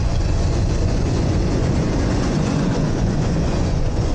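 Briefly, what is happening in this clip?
CSX intermodal freight train approaching and passing close by.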